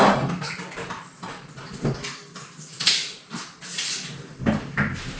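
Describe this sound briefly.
Water sloshing and splashing in a jacuzzi tub, with many short splashes over a steady watery rush.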